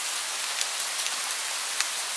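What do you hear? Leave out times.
Steady rain falling, an even hiss with scattered individual drops ticking sharply here and there.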